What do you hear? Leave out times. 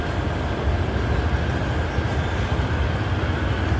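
Street ambience: a steady low rumble of background traffic and city noise.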